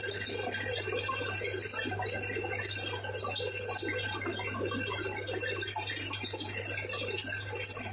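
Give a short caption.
Aquarium water trickling and dripping faintly over a steady low hum.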